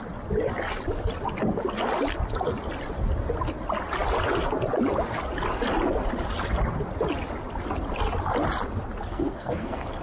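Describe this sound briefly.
Kayak paddle dipping into the sea stroke after stroke: faint, irregular splashes and drips of water over a low wash of lapping water.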